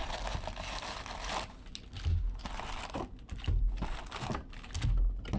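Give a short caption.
Baseball card packs being torn open by hand, their wrappers crinkling and rustling, with scattered taps and clicks of cards being handled.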